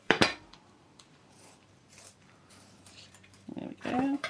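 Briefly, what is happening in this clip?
Prismacolor coloured pencils clacking against each other as they are handled and put back among the others.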